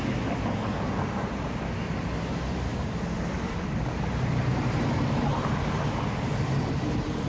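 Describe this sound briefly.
Street traffic: cars driving past with steady engine and tyre noise, engines speeding up now and then.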